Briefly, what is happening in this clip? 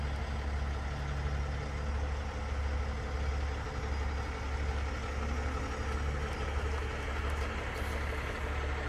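Heavy diesel truck engine idling steadily, a deep even pulsing hum.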